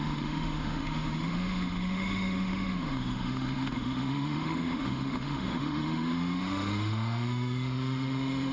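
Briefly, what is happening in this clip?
MV Agusta F3 800's three-cylinder engine running at low, uneven revs as the bike rolls slowly through a gravel trap.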